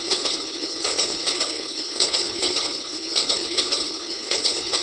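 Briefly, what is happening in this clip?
Battery-powered toy train running on its plastic track.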